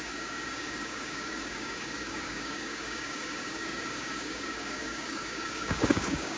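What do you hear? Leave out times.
Electric blower fan keeping an airblown inflatable graveyard scene inflated, running with a steady whooshing hum.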